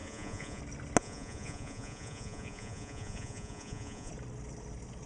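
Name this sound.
aquarium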